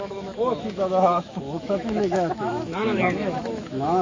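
Men's voices talking over one another in a continuous babble.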